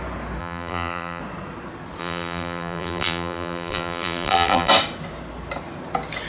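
Metal cake knife and cake server clinking against plates as a slice of cake is lifted and slid onto a plate: a few sharp clinks, scattered, with the loudest ones about four and a half seconds in.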